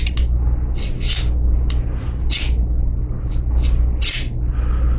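Ferro rod of an Outdoor Element fire flute scraped with its carbide striker: four short, sharp scrapes a second or more apart, with lighter scratches between, wearing off the rod's coating.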